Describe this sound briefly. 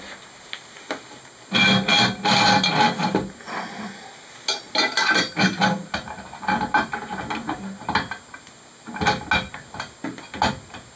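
Metal fasteners and aluminium extrusion parts of a CNC router frame being handled as bolts and nuts are hand-tightened: irregular bursts of clicking, rattling and rubbing.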